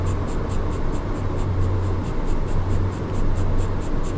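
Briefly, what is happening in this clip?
Graphite pencil shading on drawing paper: a continuous scratching made of many short, rapid strokes.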